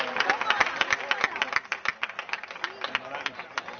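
A small crowd clapping, the separate claps distinct and fast at first, then thinning and fading after about two seconds, with a few voices calling out.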